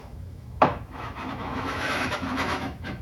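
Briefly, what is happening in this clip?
Hand paint scraper dragged along a painted wood dresser top, lifting latex paint off the wood in curls.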